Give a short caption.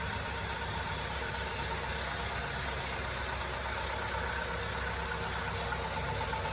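Mitsubishi Canter truck's diesel engine idling steadily with the newly fitted air conditioning running.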